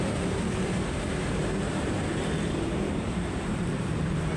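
Steady street traffic noise, a continuous rumble of vehicles with a low engine hum rising and falling.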